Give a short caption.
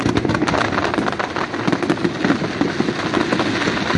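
Aerial fireworks display: a continuous barrage of shells bursting.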